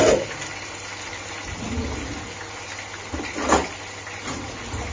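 A glass pot lid clinks down onto the countertop just after the start, and about three and a half seconds in a kitchen drawer is pulled open with its utensils rattling, over a steady low hiss.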